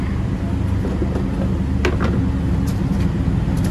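Steady low background rumble, with a single light knock about two seconds in and a few faint clicks near the end.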